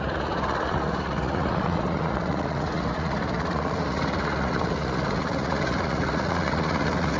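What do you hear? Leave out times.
UH-60 Black Hawk helicopter in flight with a water bucket slung beneath.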